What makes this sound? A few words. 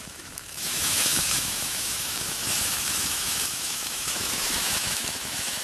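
burning plastic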